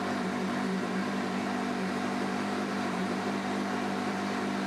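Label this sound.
motorcycle engine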